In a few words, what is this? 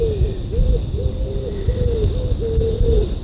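bird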